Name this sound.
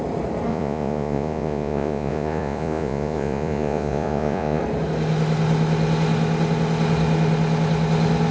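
bus engine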